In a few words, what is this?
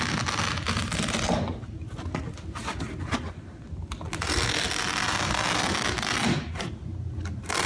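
carpet knife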